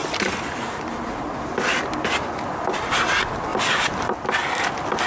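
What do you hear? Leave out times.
Vinyl decal transfer paper rustling and crackling as it is peeled off a fibreglass hull and the letters are rubbed down, with irregular rubbing and sharp clicks.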